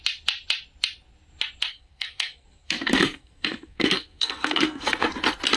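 Two halves of a painted wooden toy fruit clicked together, about nine sharp wooden clicks in the first two and a half seconds, followed by a denser clatter of wooden toy food pieces being handled and set down.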